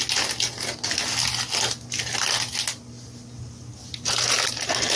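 Crinkling and rustling of paper Easter grass and wrapped items being pushed into a basket, in irregular bursts, a short pause about three seconds in, then steadier rustling near the end.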